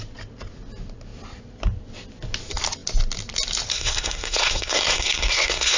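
Foil wrapper of a Panini Phoenix football card pack being torn open by hand and crinkled, starting about two and a half seconds in after a few light handling clicks.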